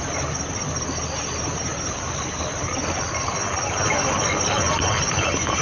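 Crickets chirring steadily in one high, even trill, with a single sharp click about four and a half seconds in.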